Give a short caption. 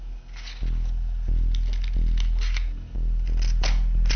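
Wooden match taken from a matchbox and struck against the box's striker: several short scratchy strokes.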